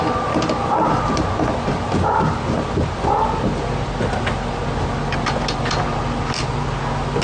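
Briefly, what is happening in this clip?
Hand screwdriver driving short screws into the plastic mounts of a kayak stabilizer's center bar: scattered, irregular clicks and light knocks over a steady background hum.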